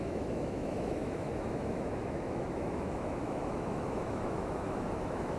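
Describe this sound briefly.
Surf washing in under strong hurricane wind.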